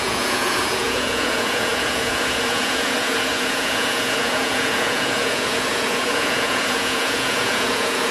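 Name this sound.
hair dryer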